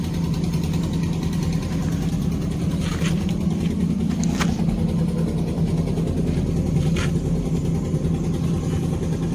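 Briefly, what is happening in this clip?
Isuzu Elf light truck's diesel engine idling steadily with the engine bay open, run to circulate water through the freshly repaired and refilled radiator and check it for leaks.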